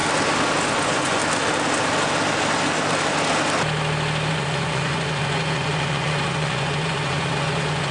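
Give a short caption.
John Deere 5075E tractor's diesel engine running steadily while it pulls and powers a 12-foot E12 batwing rotary cutter through grass and brush.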